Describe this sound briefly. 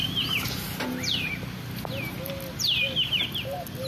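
Birds calling: short high chirps that fall in pitch, repeated several times, over fainter short low notes. A few sharp metallic clicks.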